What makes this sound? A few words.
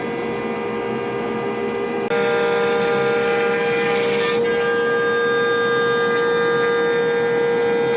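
CNC router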